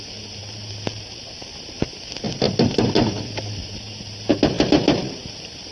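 A single sharp knock, then two short flurries of rapid knocks and clatter, over the steady hiss of an old film soundtrack.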